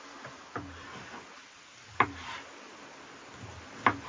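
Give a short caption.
Kitchen knife slicing and dicing a red bell pepper on a wooden cutting board.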